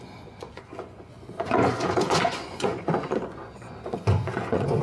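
Handling noise as a golf cart's metal onboard charger and its cord are moved and set down on the battery case: a run of clattering knocks and clicks, the sharpest about one and a half seconds in, with more knocks near the end.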